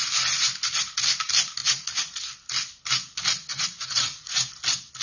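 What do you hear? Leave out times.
Slime loaded with beads being stirred and folded in a glass dish.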